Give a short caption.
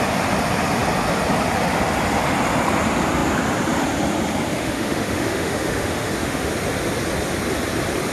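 Small woodland stream rushing over a low rocky cascade: a steady, even rush of water.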